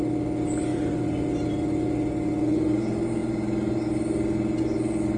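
Electric potter's wheel spinning, its motor humming steadily; the hum shifts slightly in pitch about two and a half seconds in.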